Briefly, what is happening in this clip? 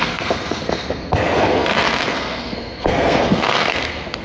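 Aerial fireworks display.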